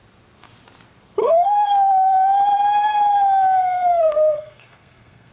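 Border collie howling: one long howl starting about one and a half seconds in, rising quickly in pitch, held steady for about three seconds, then sliding down as it ends.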